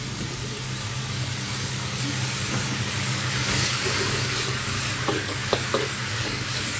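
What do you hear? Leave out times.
Water spinach sizzling hard as it is stir-fried in a hot wok over a high gas flame, with a steady low hum underneath. Sharp knocks and scrapes of stirring break through now and then.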